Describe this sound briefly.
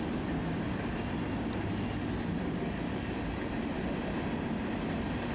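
Freight cars of a Union Pacific manifest train rolling steadily past a grade crossing.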